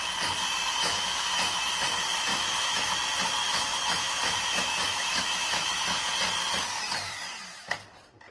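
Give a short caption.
Ridgid K-45 drum drain snake running steadily, a motor whine with fast ticking as the spinning cable is fed forward into a clogged washing machine standpipe to feel for the obstruction.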